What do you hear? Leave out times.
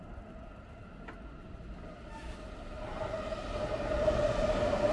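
A train passing on the tracks.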